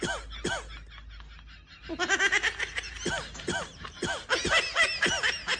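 Laughter in short repeated bursts, about two or three a second. It lulls about half a second in, then comes back higher and faster from about one and a half seconds in.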